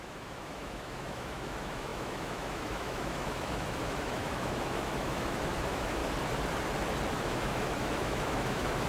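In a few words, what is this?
waterfall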